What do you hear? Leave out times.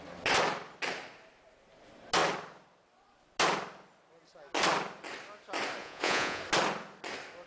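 Semi-automatic pistol fired in a fast string of about twenty shots, several in quick pairs.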